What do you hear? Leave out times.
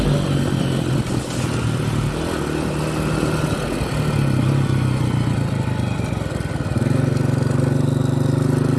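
Honda Dream 100's small single-cylinder four-stroke engine running under way.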